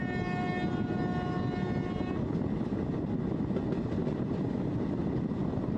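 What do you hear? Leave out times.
A moving passenger train running on the track with a steady rumble and clatter of wheels on rails.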